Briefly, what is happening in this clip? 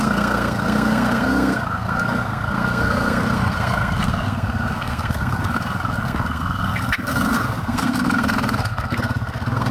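Dirt bike engine running while riding a trail, its note rising and falling with the throttle.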